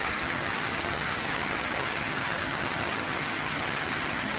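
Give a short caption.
Mountain river rushing over boulders and small rapids: a steady rush of water.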